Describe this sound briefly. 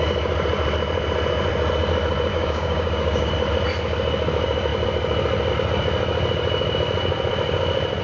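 A boat's engine running steadily: a loud, even low drone with a constant high whine above it.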